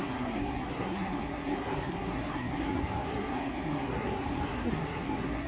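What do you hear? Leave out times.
Steady low rumble and hiss with a faint, even whine: constant background machine noise that does not change.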